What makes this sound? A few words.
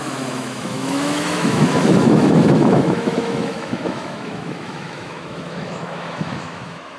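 microlight aircraft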